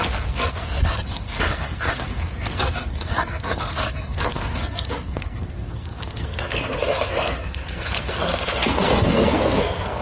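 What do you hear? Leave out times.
Springer spaniel panting eagerly, over low rumbling microphone noise.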